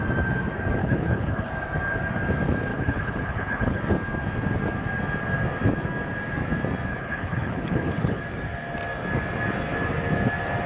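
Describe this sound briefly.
Boeing 757 jet engines spooling up.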